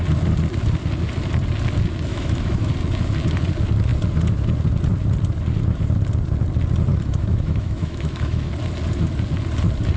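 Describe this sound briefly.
Steady low rumble of a bicycle rolling along a gravel towpath: wind buffeting the microphone mixed with tyre noise on the packed gravel, with faint small ticks from grit under the wheels.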